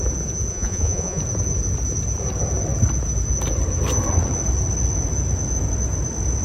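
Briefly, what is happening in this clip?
Insects keep up a steady high-pitched drone, with a constant low rumble underneath and a few faint clicks.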